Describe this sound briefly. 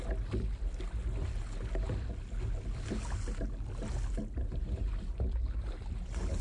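Double-bladed kayak paddle strokes splashing in choppy sea water, with heavy wind buffeting on the microphone and water slapping the plastic hull.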